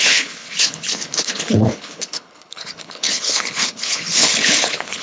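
Dry pine needles rustling and crunching in several bursts as a gloved hand sweeps them aside, with a dull thump about one and a half seconds in and a quieter pause after it.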